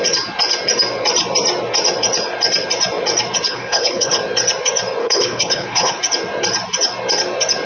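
Valve-grinding machine running, its wheel grinding the tip of a new Model T valve stem down to length, run dry without coolant. A steady motor hum sits under a rapid, uneven chirping rasp of about four scrapes a second as the stem is worked against the stone.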